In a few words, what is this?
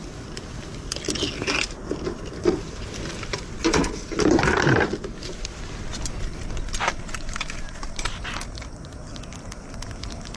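crab net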